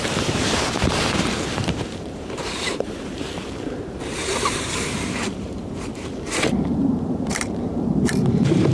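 Large format view camera being handled for an exposure: soft sliding and rustling as the film holder's dark slide is worked, with a sharp click about a second in and two sharp clicks close together near the end from the lens shutter and camera hardware.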